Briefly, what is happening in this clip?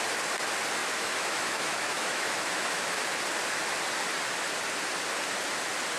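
Steady hiss of heavy rain falling.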